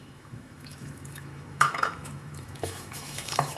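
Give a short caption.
Steel spoon stirring thick semolina batter in a stainless steel bowl, with irregular sharp clinks as the spoon knocks against the bowl.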